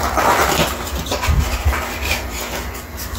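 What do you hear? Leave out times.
Cardboard packaging being handled.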